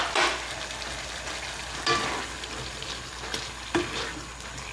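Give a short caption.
Adobo simmering in a wok with a steady, quiet sizzle.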